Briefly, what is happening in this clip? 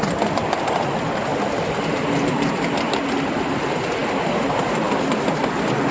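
Miniature ride-on railway train running along its track, the coaches' wheels rattling steadily over the rails with scattered small clicks, and a faint tone that comes and goes.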